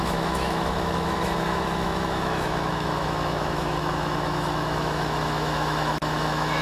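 Paramotor engine and propeller running steadily in flight, an even drone. It cuts out for an instant about five and a half seconds in.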